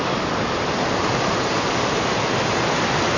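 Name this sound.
rushing water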